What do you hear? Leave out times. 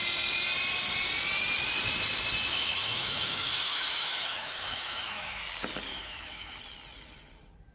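Electric rotary polisher fitted with a sandpaper disc, sanding a ceramic floor tile: a steady, loud motor whine whose pitch wavers slightly as it is worked.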